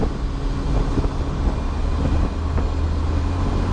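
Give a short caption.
Race car engine running hard at racing speed, heard from inside the car as a loud, steady drone.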